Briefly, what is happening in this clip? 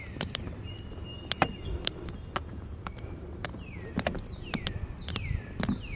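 Forest ambience: a steady high-pitched insect drone, a bird calling in short runs of three or four falling whistles, repeated several times, and the irregular clicks of footsteps.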